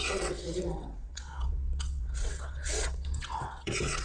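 Close-miked chewing of ramen noodles, in several short noisy bursts of mouth sounds.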